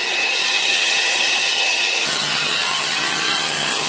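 Circular saw ripping a long wooden board lengthwise: the motor's steady whine under the noise of the blade cutting wood, changing slightly about halfway through as the saw moves along the cut.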